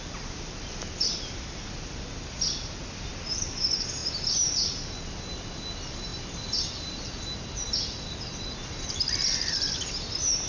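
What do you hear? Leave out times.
Small birds chirping on and off, short high calls, over a faint steady low rumble of background noise.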